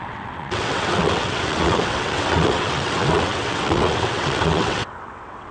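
Water gushing out of a large outfall pipe into a river: a loud, steady rushing that swells in surges about every two-thirds of a second. It starts abruptly a little over half a second in and stops abruptly near the end.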